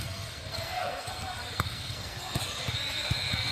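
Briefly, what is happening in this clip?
Basketball dribbling on a hardwood gym floor, with players' and spectators' voices echoing around a large hall.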